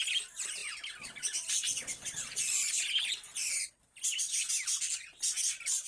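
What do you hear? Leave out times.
A flock of caged budgerigars chattering, a dense run of quick high chirps and squawks.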